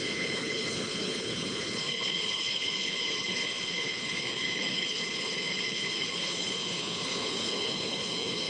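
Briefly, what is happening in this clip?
F-15E Strike Eagle twin jet engines running at taxi power: a loud, steady rush with a high, even whine.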